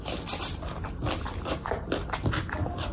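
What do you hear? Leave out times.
Close-miked wet chewing and mouth smacking while eating mutton curry with rice, a dense run of short, sharp clicks and squelches. Fingers squish and mix rice into the gravy.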